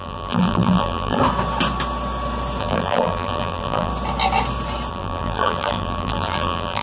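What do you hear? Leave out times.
A spatula scraping and knocking against a glass mixing bowl of frosting, with scattered clinks and taps of utensils and small items set down on a countertop. Several louder knocks stand out among the light clatter.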